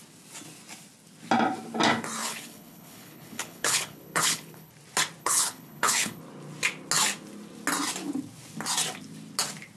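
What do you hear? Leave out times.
Metal spoon clinking and scraping against a stainless steel bowl as bread pieces are tossed and mixed in it.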